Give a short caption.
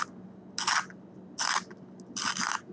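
A pencil being turned in a pencil sharpener.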